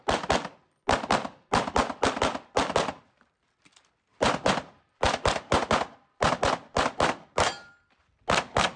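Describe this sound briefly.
Rapid gunshots from a shooter running a timed match stage: dozens of sharp shots in quick strings of two to six, with short pauses between the strings.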